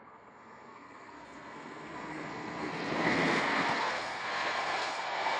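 Locomotive-hauled passenger train passing close by at speed: the rumble and rush of wheels on rail build as it approaches and are loudest as the coaches go past, then start to fade near the end.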